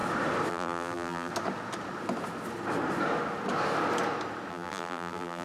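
Phillips screwdriver snugging screws into a plastic dash panel: light scraping and a few small clicks over a steady background hum.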